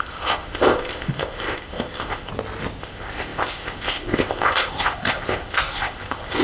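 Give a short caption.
Close-miked biting and chewing of crispy fried food: irregular sharp crunches.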